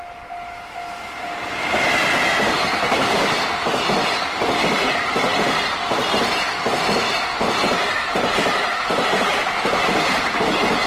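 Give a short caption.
JR Freight EF210 electric locomotive and its container wagons passing close at speed.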